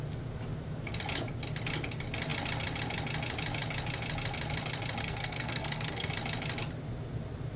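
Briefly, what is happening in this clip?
Furrier's fur-sewing machine stitching the edges of mink fur.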